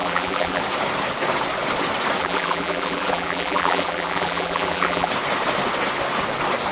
Sound effects > Natural elements and explosions
#0:13 Raining outside.
Field, Free, Movie, Recording, Film, Public